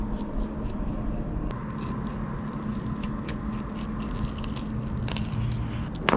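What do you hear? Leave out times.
Fillet knife scraping and slicing on a plastic cutting board as a rainbow runner is filleted and skinned, with a few sharp knocks.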